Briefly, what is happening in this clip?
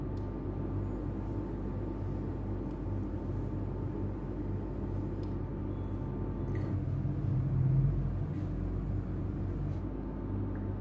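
Seasoning spooned into a steel stockpot of broth: a few light clicks of the spoon against the pot over a steady low hum.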